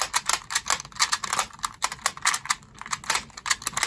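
Rubik's Clock puzzle worked by hand: rapid, irregular clicking as its dials are turned and its pins are pushed in and out.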